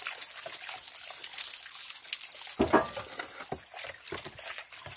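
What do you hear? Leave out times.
Dishes being washed by hand under running water, with plates, pots and cutlery clattering.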